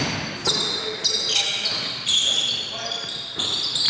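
Basketball game on a hardwood gym floor: sneakers squeaking in repeated short, high-pitched chirps as players cut and stop, with a basketball bouncing and players' voices.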